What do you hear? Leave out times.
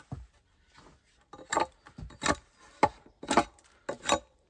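Irregular wooden knocks of logs and boards being handled and struck with a hatchet.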